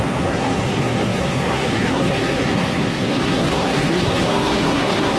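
High-pressure water jet blasting from a dam's outlet pipe: a steady rushing of water and spray, growing a little louder in the second half.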